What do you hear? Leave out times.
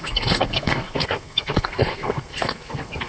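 Pressure flaking a Swedish flint axe with a moose antler tool.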